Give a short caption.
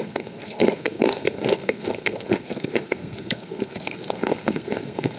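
A person biting and chewing dry lumps of edible clay close to the microphone: irregular sharp crunches and crackles.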